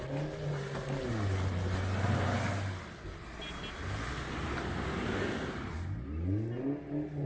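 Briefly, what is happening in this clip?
Kia Sorento SUV's engine revving under load as it pulls through a muddy ditch.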